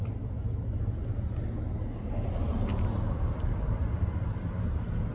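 Road traffic: a car's engine and tyres rumbling steadily, growing a little louder about halfway through.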